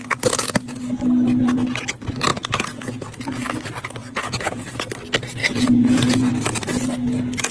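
A paperboard box being opened by hand: cardboard flaps scraping, creasing and rustling in a quick run of crisp clicks and scrapes. A low hum underneath swells louder several times.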